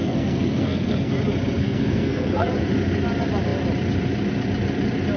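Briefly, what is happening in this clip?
Excavator's diesel engine running steadily, with people talking in the background.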